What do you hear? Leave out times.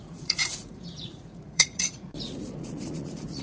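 Small birds chirping in a quick, repeated series throughout.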